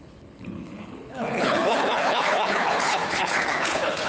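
An audience in a large hall bursts into loud applause and laughter just over a second in, after a brief low sound into the microphone.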